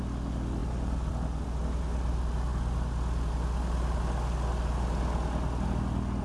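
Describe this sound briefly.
Piston engine and propeller of a high-wing single-engine light plane running steadily at low taxi power, heard from inside the cabin as a continuous low drone.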